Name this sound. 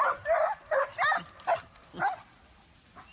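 dog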